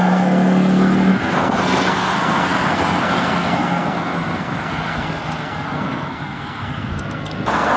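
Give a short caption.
Mk2 Ford Focus RS with an aftermarket Mountune exhaust, its turbocharged five-cylinder engine driving by on the road.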